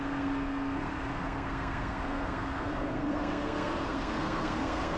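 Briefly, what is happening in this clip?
E85-tuned 2012 Hyundai Genesis R-Spec's 5.0-litre V8 heard from inside the cabin, accelerating hard from a stop.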